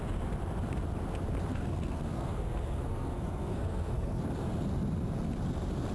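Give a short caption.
Steady wind buffeting on the microphone mixed with motorcycle engine and road noise while riding at speed.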